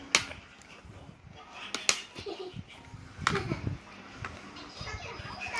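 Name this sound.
children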